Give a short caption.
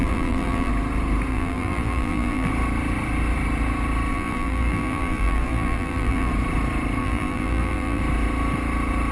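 ATV engine running steadily as it pulls uphill.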